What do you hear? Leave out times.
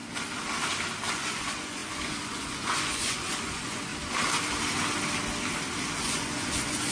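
ESF007B foam shredder and its blower fan running while foam is fed by hand into the hopper: a steady motor hum under a rushing shredding noise.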